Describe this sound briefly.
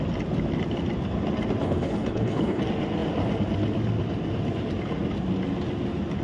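Airport moving walkway running with a steady mechanical rumble and rattle from its grooved metal treads.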